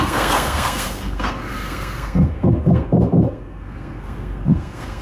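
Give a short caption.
Shuffling and knocks on a stepladder.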